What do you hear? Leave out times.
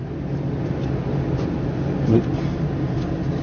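Vice grips (locking pliers) working a rusted brake line nut at a truck's rear wheel cylinder: a few sharp metal clicks.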